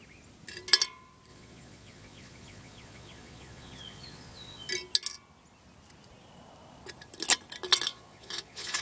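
Pop cans and rocks clinking as they are picked up and handled on the ground: a sharp clink with a brief ring about a second in, another pair around five seconds, and a quick run of clinks and knocks in the last two seconds.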